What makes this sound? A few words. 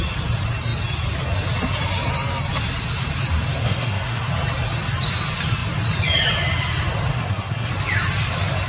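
bird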